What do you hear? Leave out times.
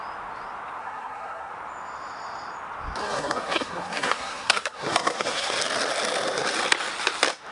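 Skateboard wheels rolling steadily over pavement.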